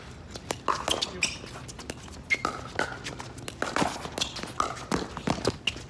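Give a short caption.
Pickleball rally: sharp pops of paddles striking a hollow plastic ball and the ball bouncing on the hard court, many in quick succession, mixed with footsteps on the court surface.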